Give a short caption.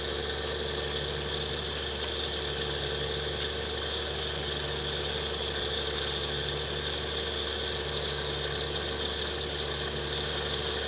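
Truck-mounted borewell drilling rig running steadily, its engine and drilling machinery droning loudly over a rush of air and water blowing out of the bore.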